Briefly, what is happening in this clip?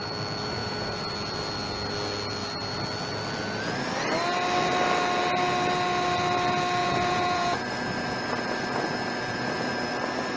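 RC model airplane's motor and propeller whining steadily in flight, recorded by the camera on board.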